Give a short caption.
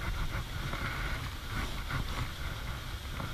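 Wet hands rubbing lather into a standard poodle puppy's soaked face and head fur.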